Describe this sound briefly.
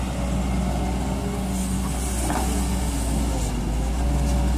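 Doosan DX140W wheeled excavator's diesel engine running steadily while the machine digs, with a few sharp knocks and clunks from time to time.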